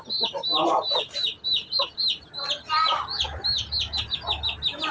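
Chicks peeping without pause, each peep a short, high, falling note, several a second and coming faster near the end. A few lower clucks from the adult chickens come in about a second in and again around three seconds.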